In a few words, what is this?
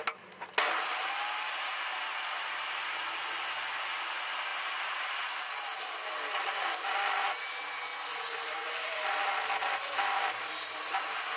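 table saw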